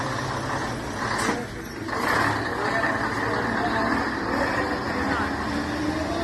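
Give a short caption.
Leyland OPD2/1 double-decker bus's six-cylinder diesel engine pulling away and driving past, its note rising as it gathers speed.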